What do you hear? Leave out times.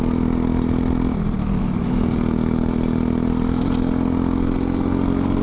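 Onboard sound of a Briggs & Stratton LO206 single-cylinder four-stroke kart engine running at speed on track.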